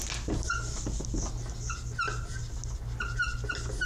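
Dry-erase marker squeaking on a whiteboard as a jagged zigzag line is drawn: short, high squeaks in small groups, with a few light taps. A low steady hum runs underneath.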